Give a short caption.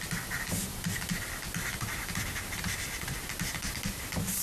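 Pen stylus tapping and scratching on a drawing tablet as handwriting is written: a string of faint, irregular clicks and short scratches.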